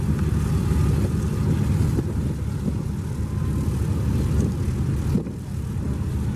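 Boeing B-17 Flying Fortress's Wright R-1820 Cyclone radial engines running as the bomber taxis: a steady low drone.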